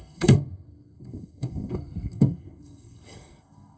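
A few short, sharp knocks and thumps, the loudest about half a second in and another about two and a half seconds in, with rustling handling noise between them.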